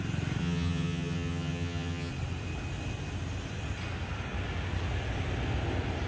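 Road traffic: motorcycle and car engines and tyres passing along the avenue, with a low rumble that swells about half a second in.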